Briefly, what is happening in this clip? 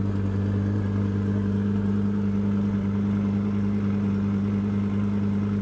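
Twin-turbo Audi R8 V10 engine idling steadily.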